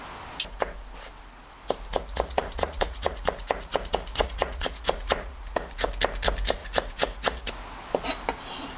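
Kitchen knife slicing a red bell pepper into thin strips on a cutting board: a quick, even run of knife taps, about five a second, from about one and a half seconds in until near the end, with a few single taps either side.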